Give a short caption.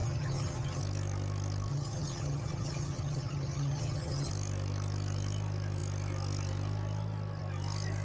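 Farmall 140 tractor's four-cylinder gasoline engine running steadily under way while cultivating rows.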